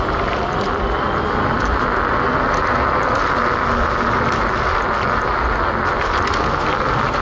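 Steady city ambience: a constant hiss and low rumble with a few faint ticks.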